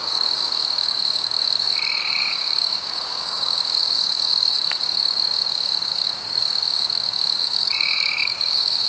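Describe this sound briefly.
Outdoor nature ambience of frogs and insects chorusing in a steady high-pitched drone.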